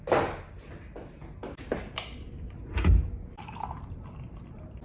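Kitchen handling sounds: a series of sharp clicks and knocks, and a low thud about three seconds in, then liquid pouring from a blender jug into a mug.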